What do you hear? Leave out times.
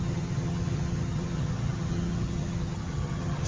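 Caterpillar 140H motor grader's diesel engine running steadily as the grader is driven, heard from inside the cab.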